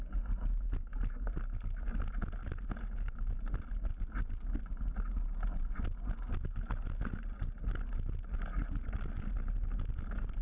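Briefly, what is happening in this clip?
Wind buffeting the camera microphone on a Trek Remedy 9 mountain bike riding down a dirt singletrack, with a steady rumble of tyres on dirt and many small rattles and knocks from the bike over rough ground.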